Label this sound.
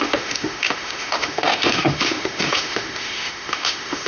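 power meter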